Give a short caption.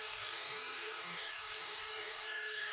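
Dremel rotary tool running at a steady high-pitched whine while its cut-off wheel cuts a bolt to length.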